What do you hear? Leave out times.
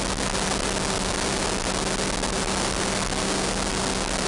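Ultralight aircraft's engine and propeller running at a steady cruise drone, with air rushing over the microphone.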